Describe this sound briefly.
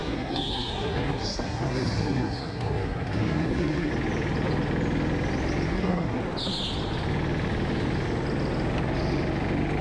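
Go-kart engine running at speed, heard from the driver's seat, its pitch rising and falling as the kart accelerates and slows through the corners, with short high-pitched squeals now and then.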